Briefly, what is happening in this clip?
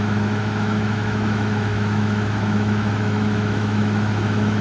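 Caterpillar D6R XL bulldozer's diesel engine running steadily as the dozer pushes a load of soil along a dirt road, growing gradually louder as it approaches.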